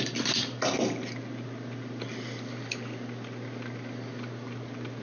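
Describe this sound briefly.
Light clicks and rustles of die-cast toy cars being handled.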